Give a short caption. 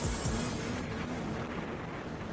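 Snowmobile engine running hard as the sled climbs a snowy slope, its pitch rising and dipping several times with the throttle.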